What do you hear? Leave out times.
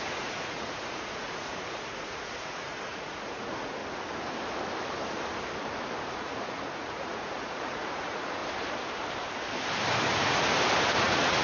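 Sea surf.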